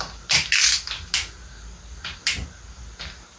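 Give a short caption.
Hand ratchet and click-type torque wrench clicking faintly as bolts on a Gen 3 Hemi engine block are run down and torqued, in short runs of sharp clicks with pauses between.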